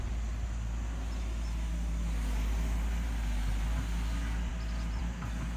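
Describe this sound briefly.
Wheeled hydraulic excavator's diesel engine running steadily under load as it digs and swings its bucket.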